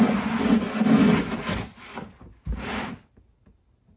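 A knife blade cutting at an angle through foil-faced fiberglass duct board: a rough rasping cut in uneven strokes for about three seconds, then one brief scrape.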